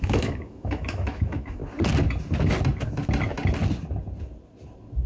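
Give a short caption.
Knocks, rustling and thumps of a person getting up from a table and moving off.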